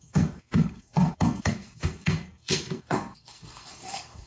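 Rocks being set down one after another on a rubber foam mat and knocking against each other as they are piled up. About a dozen sharp knocks come roughly three a second, then thin out near the end.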